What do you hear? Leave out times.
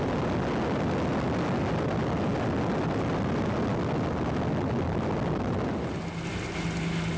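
Piston aircraft engine noise mixed with a heavy rush of wind.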